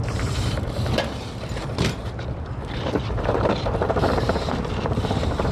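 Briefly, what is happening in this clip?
BMX bike tyres rolling over brick and concrete pavement, a steady rumble full of rattles and clicks from the bike.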